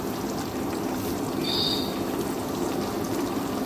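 Thick sweet and sour sauce simmering and bubbling steadily in a frying pan on the stove. A short high chirp sounds about halfway through.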